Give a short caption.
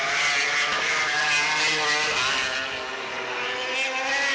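MotoGP racing motorcycles passing through a corner one after another, engines loud, their pitch falling as they brake and climbing again as they accelerate and shift up out of the bend.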